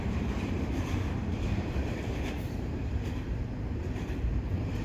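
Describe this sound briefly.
Double-stack container train's loaded well cars rolling past at steady speed: steel wheels running on the rails with a continuous clatter of clicks.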